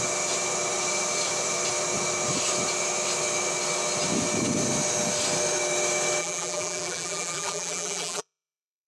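Homemade bandsaw running: its electric motor and belt-and-pulley drive whir steadily with a steady hum and faint recurring ticks, then the sound cuts off abruptly near the end.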